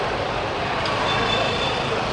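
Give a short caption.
Busy street noise: motorbikes running past amid a crowd of people talking.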